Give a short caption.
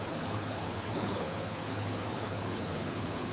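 Shotcrete spraying from a boom-mounted nozzle: a loud, steady rush of compressed air and concrete over a low, steady machine hum.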